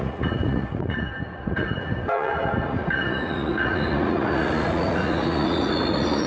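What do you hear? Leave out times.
Tri-Rail push-pull commuter train with its BL36PH diesel locomotive rolling into a station.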